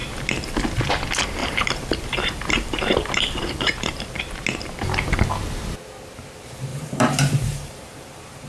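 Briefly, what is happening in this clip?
A person chewing and crunching food close to the microphone: a rapid run of small crunching clicks.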